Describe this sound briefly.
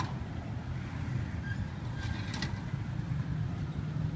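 Steady low rumble of street traffic, with a few short horn toots.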